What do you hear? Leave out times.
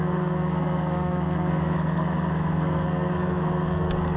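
Paramotor trike's engine and caged propeller running at steady high power as it climbs out after takeoff.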